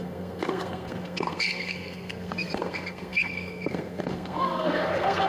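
Tennis ball struck back and forth in a short rally on a hard court: a few sharp racket hits roughly a second apart, with high squeaks from shoes on the court in between.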